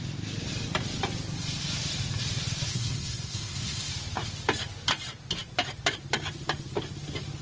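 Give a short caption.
Metal spatula scraping and clacking against a large flat steel pan as instant noodles are stir-fried, the sharp clacks coming in quick runs. A steady sizzle of frying runs underneath, with a low steady hum.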